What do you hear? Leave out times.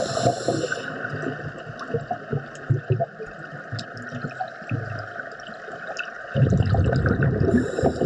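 Underwater sound picked up through a camera's waterproof housing.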